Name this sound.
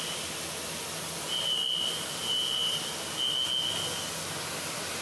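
fire alarm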